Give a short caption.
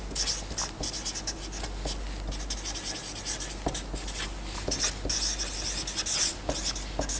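Felt-tip marker writing on paper: a run of short scratchy strokes with small ticks as the tip touches down and lifts.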